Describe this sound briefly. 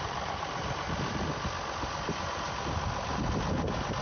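2004 John Deere 7420 tractor's six-cylinder diesel engine idling steadily, with gusts of wind buffeting the microphone.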